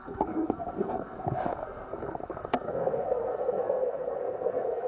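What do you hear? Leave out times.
Muffled underwater ambience: a low, uneven rumble and gurgling of water with scattered sharp clicks and knocks.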